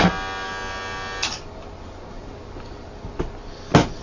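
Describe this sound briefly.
A nebulizer's small electric air compressor runs with a steady hum while it inflates a condom.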